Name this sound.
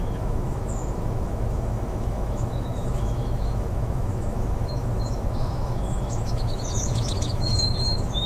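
bird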